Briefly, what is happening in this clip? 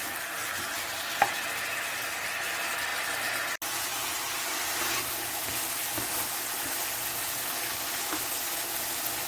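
Bite-sized chicken pieces sizzling in soy-sauce glaze in a non-stick frying pan as they are stirred, with the tongs clicking and scraping against the pan now and then.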